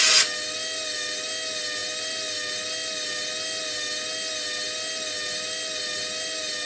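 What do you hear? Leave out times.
Indesit front-loading washing machine's drum motor whining steadily at low speed.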